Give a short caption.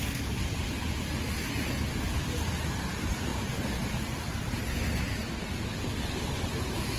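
Rainy downtown street ambience: a steady wash of noise from rain and traffic on wet pavement, with wind rumbling on the microphone.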